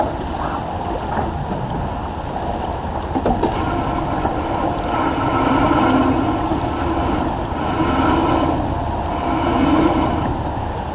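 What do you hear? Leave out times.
Water rushing and splashing along the hull of a First 30 sailboat moving under sail, swelling and easing a few times as it meets the waves, with a few small knocks.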